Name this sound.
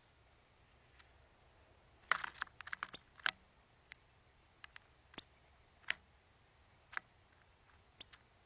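cardinal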